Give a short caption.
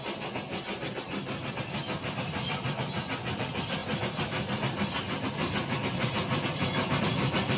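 Battery-powered toy steam-locomotive train running on plastic track laid through shallow water: a steady hissing, rattling run that swells and fades.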